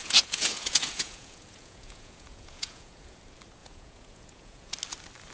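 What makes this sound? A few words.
ice crunching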